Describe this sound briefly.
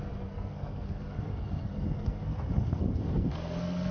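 Daihatsu Atrai kei van's turbocharged 660 cc three-cylinder engine running while the van drives, with wind on the microphone.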